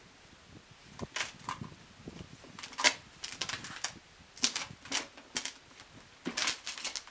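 Northern Pacific rattlesnake rattling its tail in a string of short bursts, each lasting a fraction of a second: the rattlesnake's defensive warning when it is disturbed.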